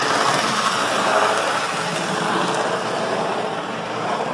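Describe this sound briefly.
Model trains running on a layout: a steady whirring, rattling noise with a faint wavering hum.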